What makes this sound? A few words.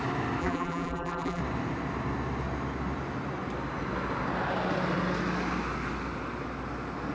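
train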